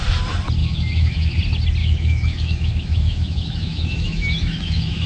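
Outdoor ambience: faint, scattered bird chirps over a steady low rumble.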